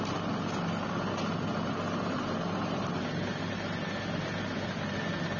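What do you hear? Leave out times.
Steady low machine hum in the background, with a few short clicks and rustles as a cotton T-shirt and its plastic bag are handled.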